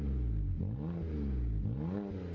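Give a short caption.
BMW 335i (E93) turbocharged inline-six through an aftermarket HE'ART exhaust, heard at the quad tailpipes.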